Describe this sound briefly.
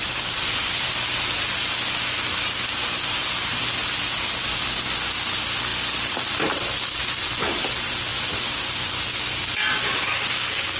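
Thin-sliced steak and buns sizzling steadily on a hot flat-top griddle.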